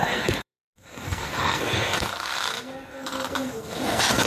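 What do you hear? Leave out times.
Scattered sharp knocks, clicks and scrapes of handling and movement.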